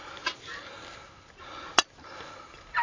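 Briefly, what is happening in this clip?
Horse hoof nippers snapping through a pig's overgrown, very hard claws.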